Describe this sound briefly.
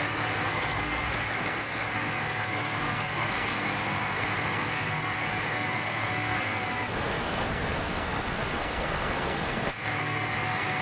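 18-inch CKE exhaust fan running with a steady rush of air.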